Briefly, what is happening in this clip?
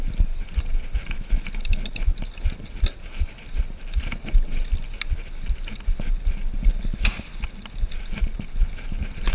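Cannondale Trail 7 hardtail mountain bike ridden slowly over a dirt trail.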